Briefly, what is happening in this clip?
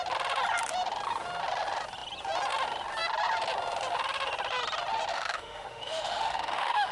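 A large flock of sandhill cranes calling, many calls overlapping in an unbroken chorus.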